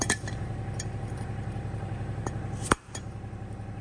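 A dead-blow hammer tapping a bushing into a steel tail-wheel hub: a quick pair of blows at the start, a light one about a second in, then three more, the loudest about three seconds in. The blows clink and ring, over a steady low hum.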